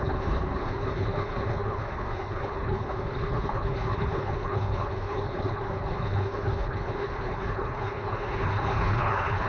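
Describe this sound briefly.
Steady rumble and rattle of a road bike rolling along asphalt, picked up by a handlebar-mounted action camera.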